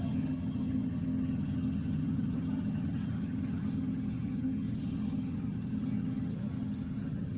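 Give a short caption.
Formula 4 race car's engine idling steadily at close range, at a constant pitch with no revving.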